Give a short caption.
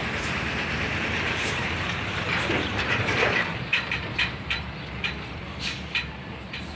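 Heavy diesel trucks on the road: a Mercedes-Benz flatbed crane truck passing close while a Volvo FH semi-trailer truck approaches, engines running under a steady wash of tyre noise.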